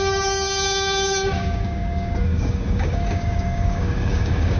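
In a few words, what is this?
train horn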